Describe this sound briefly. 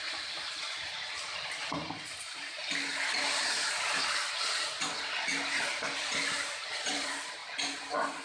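Spiced tomato masala paste sizzling in hot oil with onions in a metal kadai.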